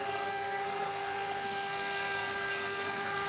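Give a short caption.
M623 high-speed four-side moulder running, its cutterheads machining a timber board into a grooved profile: a loud, steady whine made of several tones.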